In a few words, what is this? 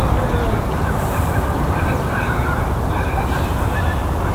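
outdoor ambience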